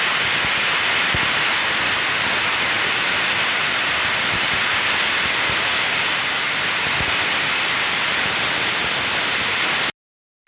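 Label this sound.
hiss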